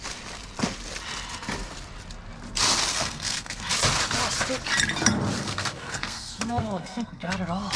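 Gloved hands rummaging through trash in a dumpster: plastic bags crinkling and cardboard and loose debris shifting, in irregular bursts with sharp knocks.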